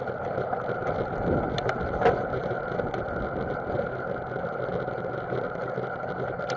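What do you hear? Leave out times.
Mountain bike ridden over a dirt singletrack, heard through the rider's camera.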